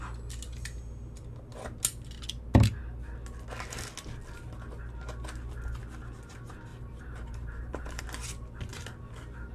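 A small cardboard box and a foil-wrapped trading-card pack being handled and opened. There is a sharp click about two seconds in and a thud near three seconds, then cardboard and foil wrapping rustling and tearing on and off.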